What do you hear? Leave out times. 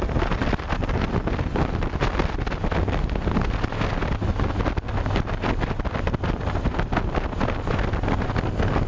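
Wind rushing over the microphone of a motorcycle riding at road speed, with the bike's engine running steadily underneath. The noise is loud and even throughout, with no distinct knocks or changes.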